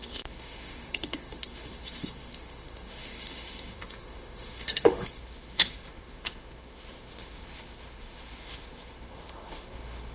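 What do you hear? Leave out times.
Scattered clicks and light knocks of hose clamps, a screwdriver and fuel-pump parts being handled as a new fuel filter is clamped onto the fuel pump assembly, over a steady low hum.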